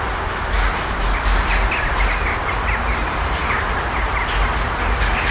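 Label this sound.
pigeon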